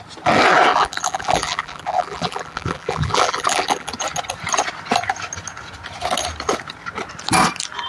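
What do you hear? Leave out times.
Handling noises of a cork-leather bag being turned over, unzipped and opened: scattered rubbing, rustling and light clicks of its metal clips and zipper.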